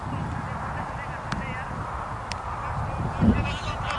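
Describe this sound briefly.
Birds calling outdoors.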